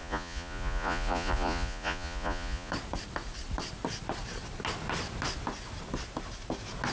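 Chalk writing on a blackboard: an irregular run of short, sharp taps and scratches, several a second, as words are chalked in.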